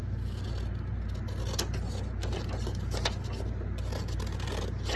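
Scissors cutting across a sheet of paper along its fold: a few separate crisp snips, with the paper rustling between them.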